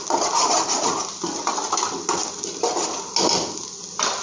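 Steel ladle scraping and knocking against a metal frying pan in a series of irregular strokes as chopped garlic is stirred in hot oil, with a light sizzle from the frying garlic underneath.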